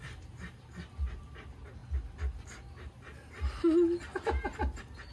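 A dog panting in quick, even breaths, with a brief louder vocal sound about three and a half seconds in.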